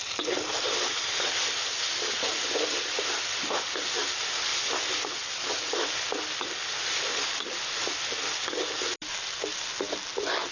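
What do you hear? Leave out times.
Chopped garlic, chillies and spring onion sizzling in hot oil in a wok.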